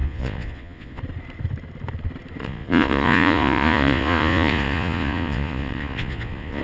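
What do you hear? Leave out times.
Motocross bike engine revving up and down as it is ridden over a dirt trail.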